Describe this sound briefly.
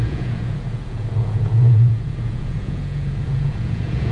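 Low rumble of a moving Nissan Rogue heard from a GoPro mounted outside the car, mixed with wind buffeting the camera's microphone.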